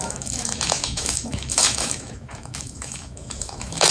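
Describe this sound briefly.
Crinkling and tearing of a thin plastic wrapper being peeled off a stack of Pokémon trading cards, in irregular spells with sharp crackles.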